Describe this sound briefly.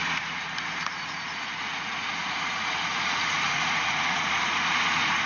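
Case IH 885XL tractor's diesel engine running steadily under load as it pulls a Welger AP 630 small square baler picking up hay.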